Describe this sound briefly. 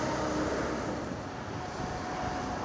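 Hydraulic excavator working: diesel engine running steadily under a thin, shifting hydraulic whine.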